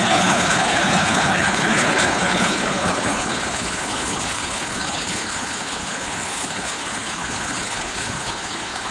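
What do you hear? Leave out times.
An electric locomotive-hauled double-deck passenger train passing.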